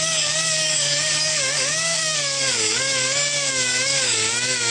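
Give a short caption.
A few knocks and handling clatter.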